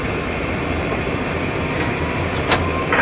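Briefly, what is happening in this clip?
Diesel-electric locomotive running, heard from inside its cab as a steady engine and machinery noise.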